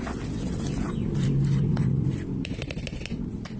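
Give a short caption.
Metal spoon stirring a thick wheat-flour and semolina batter in a stainless steel bowl.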